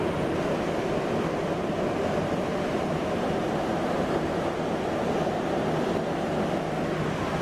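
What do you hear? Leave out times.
Montreal Metro MR-73 rubber-tyred subway car heard from inside, running steadily through the tunnel: a loud, even rushing noise.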